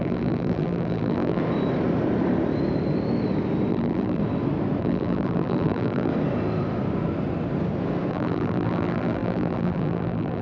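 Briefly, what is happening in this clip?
Steady street traffic noise, mostly motorbike engines running, heard while moving through busy city streets.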